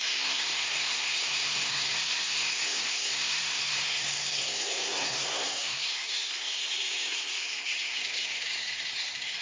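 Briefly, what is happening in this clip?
Electric grinder cutting the head off a steel body mount bolt that spins in its rubber-mounted socket and cannot be unscrewed. It runs in repeated short bursts.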